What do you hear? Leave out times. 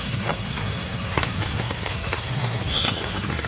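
Light rain pattering steadily.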